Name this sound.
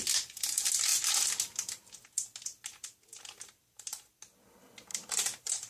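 plastic wrapper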